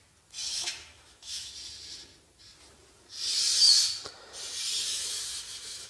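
Rasping scrapes of a nut and fittings being slid by hand along the slot of an aluminium frame rail, in several separate strokes, the loudest about three and a half seconds in.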